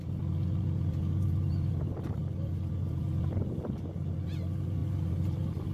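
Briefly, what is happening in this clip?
Fishing boat's engine running with a steady low drone, with a few short knocks and clatters of fishing tackle being handled on deck.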